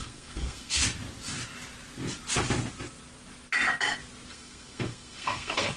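Knocks and clatter from handling a glass baking dish and kitchen things on a table, roughly one every second, with a brighter double clink near the middle.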